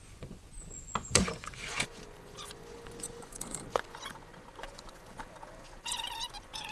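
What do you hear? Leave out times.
Scattered light clicks, knocks and rustling as the earth auger and its packaging are handled.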